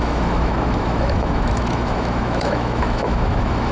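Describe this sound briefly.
Handling sounds as roasted quail are lifted from a wooden bowl and pressed into clay pots.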